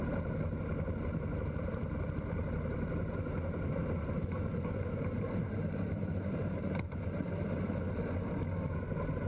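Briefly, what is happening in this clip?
A motorcycle engine runs steadily at cruising speed, with wind and road rush on the mounted camera's microphone.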